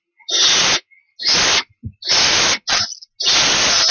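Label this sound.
barn owl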